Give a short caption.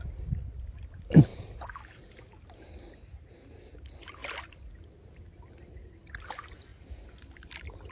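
Water splashing and dripping as a gill net is hauled up out of a canal by hand, with a low steady rumble of water and a few sharp splashes.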